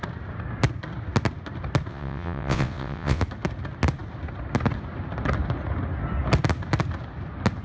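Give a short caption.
Large aerial fireworks display: a continuous barrage of shell bursts, many sharp cracks and booms in rapid succession over a steady low rumble.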